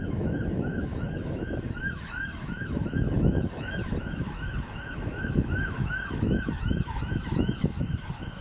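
Level crossing audible warning (yodel alarm) sounding while the barriers are down, a rising-and-falling tone repeating just over twice a second, with more than one alarm slightly out of step. This signals that a train is approaching. Wind buffets the microphone underneath.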